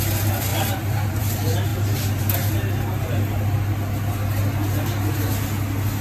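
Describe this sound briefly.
Steady low mechanical hum of commercial kitchen equipment, with faint voices in the background.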